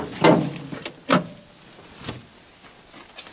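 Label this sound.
vehicle door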